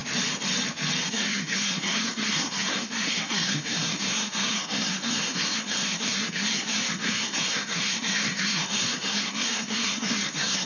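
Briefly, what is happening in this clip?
Silicon carbide sharpening stone rubbed back and forth on a glass plate over loose coarse silicon carbide grit and water: a loud, continuous gritty grinding in quick, even strokes as the grit wears the stone flat.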